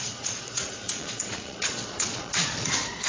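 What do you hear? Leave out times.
Footsteps on a hard tiled floor.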